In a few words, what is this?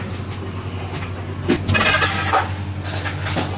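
metal tray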